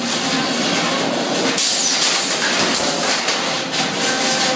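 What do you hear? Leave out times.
Sawmill head rig running.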